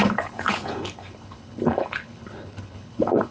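A few faint gulps and swallows as a person drinks water from a large plastic water bottle, spaced irregularly about a second apart.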